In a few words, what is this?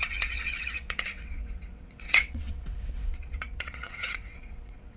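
spoon stirring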